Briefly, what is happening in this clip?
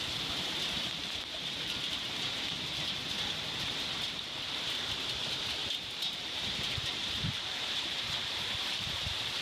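Heavy rain pouring steadily in a strong thunderstorm, a dense even hiss.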